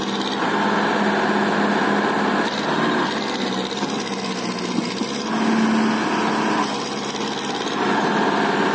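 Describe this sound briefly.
Powertrac Euro 60 tractor's diesel engine working under heavy load as it drags a tree trunk through sand.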